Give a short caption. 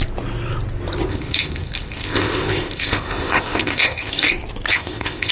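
Close-up chewing and wet mouth clicks of a person eating mutton curry and rice by hand.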